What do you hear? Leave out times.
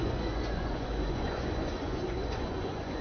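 Chairlift running through its boarding terminal: a steady mechanical rumble of the haul rope and chairs passing over the station wheels, with a thin high whine and occasional clicks.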